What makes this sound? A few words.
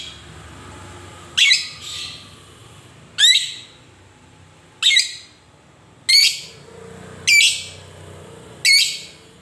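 lovebird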